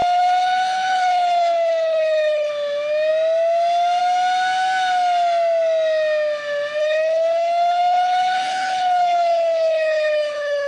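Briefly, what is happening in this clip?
Sterling Model M dual-rotor electromechanical siren sounding its fast wail, the fire signal.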